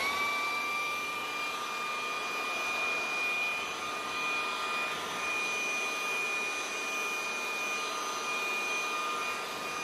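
Cordless brushless handheld blower spinning up with a rising whine about half a second in, then running steadily at full speed with a high, even whine over rushing air.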